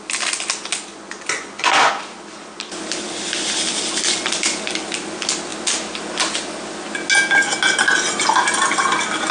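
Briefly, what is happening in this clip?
Handling of cut flowers on a table: clear plastic flower wrapping rustling and crinkling.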